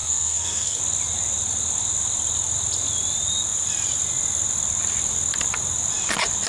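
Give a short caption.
A steady, high-pitched insect chorus of crickets and similar insects droning without a break, with a few short rising chirps now and then.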